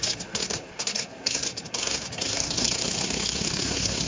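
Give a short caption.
North American P-51C Mustang's Packard Merlin V-12 and propeller starting.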